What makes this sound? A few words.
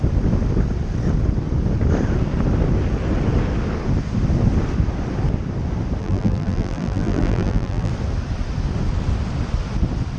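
wind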